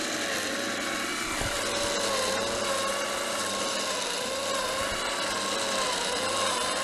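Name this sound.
winch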